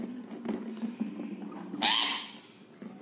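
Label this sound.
parakeet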